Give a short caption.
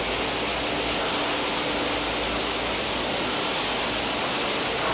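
PET bottle recycling line running: loud, steady machine noise from the conveyors and processing units, with a faint low hum that comes and goes.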